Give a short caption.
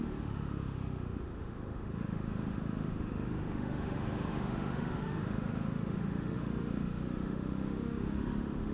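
KTM Duke single-cylinder motorcycle engine running under way at cruising speed, heard from the rider's seat with road and wind noise.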